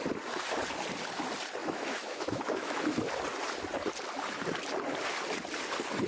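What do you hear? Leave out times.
Shallow river water rushing and splashing at a river crossing: a steady rush broken by many small splashes.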